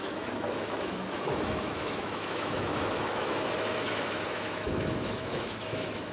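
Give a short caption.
Large hydraulic demolition excavator working: a steady diesel engine note with a high hydraulic whine that rises and falls as the machine moves.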